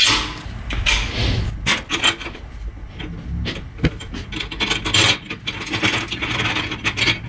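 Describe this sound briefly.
Small metal hardware clinking and rattling as a bolt, washer and nut are fitted to a bent metal hold-down tab on a square-tube arm, with gloved hands rubbing against the parts.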